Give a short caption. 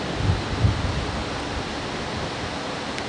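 A pause in speech filled with a steady, even background hiss.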